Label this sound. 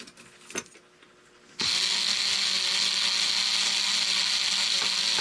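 power drill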